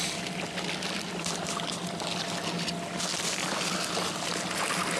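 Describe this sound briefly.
Water trickling and lapping around a fishing kayak on the river, over a steady low hum.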